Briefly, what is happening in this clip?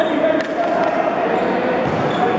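Basketballs bouncing on a gym floor during a dribbling and passing drill, over the steady, indistinct chatter of many children's voices.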